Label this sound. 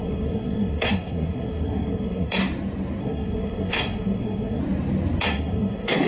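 metronome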